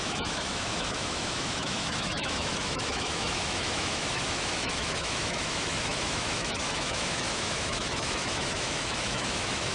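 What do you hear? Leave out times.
Waterfall and stream rushing below a footbridge: a steady, even noise of falling white water.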